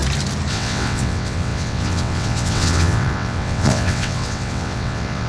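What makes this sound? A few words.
knock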